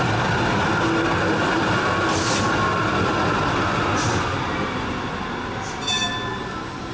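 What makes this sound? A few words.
tram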